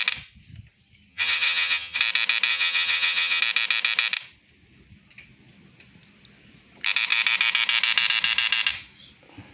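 Homemade battery-powered electric fishing machine (a three-transformer transistor inverter) buzzing with a loud, rapid pulsing as it drives two 1000-watt bulbs. It is switched on and off four times, each spell lasting one to three seconds.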